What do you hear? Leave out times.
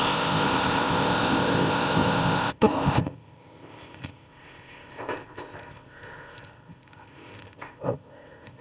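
Milwaukee M18 cordless drill boring out a screw that will not unscrew.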